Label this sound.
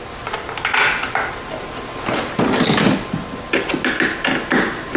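engine parts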